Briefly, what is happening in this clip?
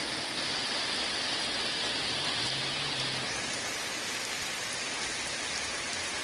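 Heavy tropical rain pouring onto a flooded paved road, a dense steady hiss of rainfall and splashing.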